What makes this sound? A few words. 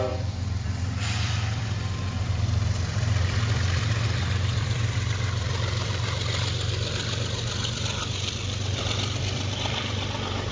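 freight train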